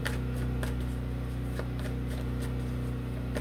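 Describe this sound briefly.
Steady low hum with a few faint, scattered clicks.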